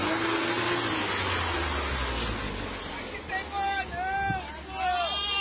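Lifted Fiat Palio on mud tyres driving slowly along a dirt trail: a low engine rumble under a steady rushing noise. In the second half, people's voices call out several times over it.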